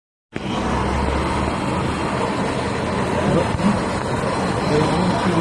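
Handheld gas torch burning with a steady, loud hiss as its flame is held on a fire cloth; the sound starts abruptly about half a second in.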